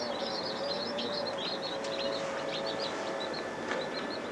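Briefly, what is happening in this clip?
Newly hatched chicks peeping rapidly, many short falling peeps overlapping, over a steady mechanical hum from the incubator.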